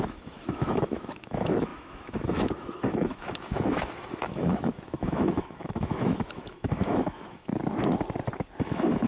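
Footsteps crunching through deep snow at a steady walking pace, about two steps a second, with two sharper clicks about four seconds in.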